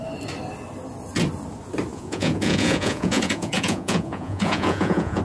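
Handling noises: a single sharp knock about one and a half seconds in, then a quick run of clicks, knocks and rustling as things are moved about.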